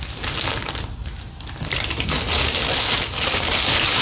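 Plastic bag crinkling and rustling as it is handled: a short burst at first, a brief lull, then louder continuous crinkling through the second half.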